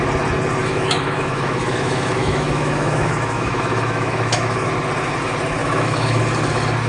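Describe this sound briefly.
Wood lathe running steadily while a hand-held chisel cuts the spinning wooden spindle, a scraping hiss over the hum of the lathe.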